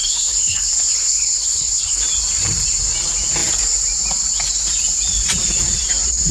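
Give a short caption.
Steady, high-pitched chorus of jungle insects, with scattered short chirping calls beneath it and a few soft knocks.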